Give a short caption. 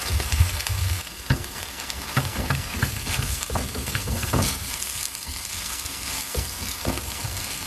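Yakisoba sizzling in a hot iron frying pan, stirred and tossed with wooden chopsticks that click and scrape against the pan.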